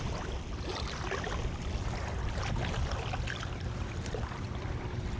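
Wind rumbling on a small camera microphone at the shoreline, with scattered faint ticks and rustles from handling the rod and landing a small fish.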